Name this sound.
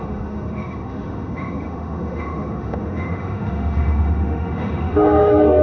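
train horn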